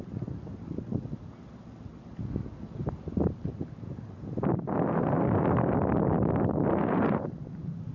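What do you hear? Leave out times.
Wind buffeting the microphone in irregular gusts, with a few short knocks.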